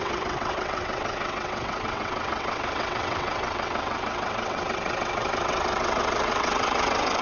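Ford Transit's 2.5-litre four-cylinder diesel engine idling steadily, growing louder near the end as the open engine bay is approached.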